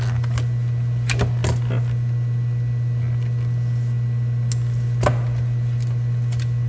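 A utility knife cutting into a hard plastic blister pack, with a few sharp snaps and crackles of the plastic, the loudest about five seconds in, over a steady low hum.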